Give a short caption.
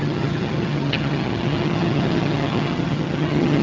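Outdoor street ambience: a steady hum of motor traffic engines, swelling and easing as vehicles pass.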